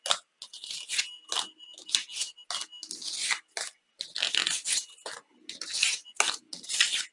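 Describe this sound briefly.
Oracle cards being slid out of a fanned-out deck and laid down on a tabletop: an irregular run of quick card slides and taps.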